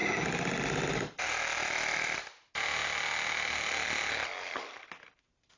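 Milwaukee M12 Hackzall cordless reciprocating saw cutting through a metal tube, in three runs with short pauses between, the last one fading out about four and a half seconds in as the cut is finished.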